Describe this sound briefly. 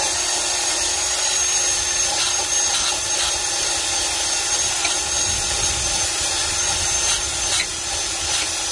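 Cordless drill with a wire-wheel brush running against rusty underbody steel, a steady high whine.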